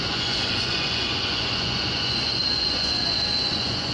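Electric train standing at a station platform: a steady high whine from its onboard equipment over a low station rumble. A tone near the top of the whine grows stronger for a second or so midway.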